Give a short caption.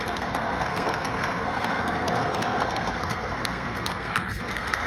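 Model train running on its layout track: steady motor and wheel noise from the Santa Fe F-unit diesel locomotive and its freight cars, with faint clicks as the wheels cross the track joints.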